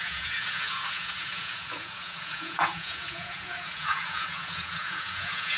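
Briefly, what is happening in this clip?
Fish pieces sizzling steadily in mustard oil in a frying pan, with a metal spatula scraping and clicking against the pan now and then as the pieces are turned.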